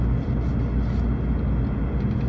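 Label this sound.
train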